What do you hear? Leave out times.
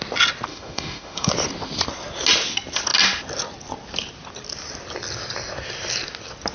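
Close-miked chewing and biting of a spicy noodle salad with shrimp: wet mouth sounds with irregular sharp crunches.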